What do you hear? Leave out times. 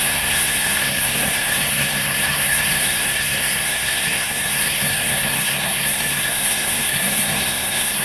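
Brazing torch flame hissing steadily on a copper refrigerant line, with a faint steady whistle.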